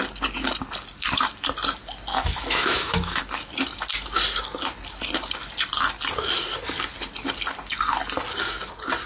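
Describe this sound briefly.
Close-miked chewing and crunching of a spicy Thai horseshoe crab egg salad, in many short crisp bites.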